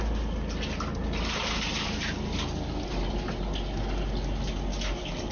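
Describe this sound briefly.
Water splashing and sloshing over the steady low rumble of a fishing boat's engine.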